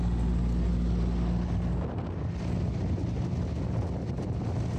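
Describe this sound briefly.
R22 air conditioner condensing unit running with its contactor held in by hand: the compressor hums steadily under the rush of the condenser fan, pumping the refrigerant down into the outdoor unit as the low-side pressure falls toward zero.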